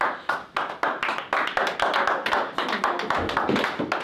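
A group of people clapping and slapping hands as a team gathers into a huddle: many sharp, irregular claps, several a second.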